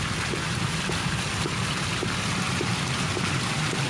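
Pool fountain's water jets splashing steadily into the basin and pool, with faint regular ticks about twice a second.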